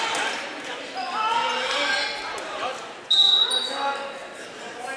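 Voices of spectators chattering in a large gym, then, about three seconds in, a short referee's whistle blast signalling the server to serve.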